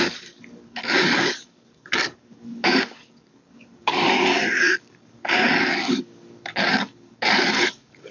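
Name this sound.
leaf rake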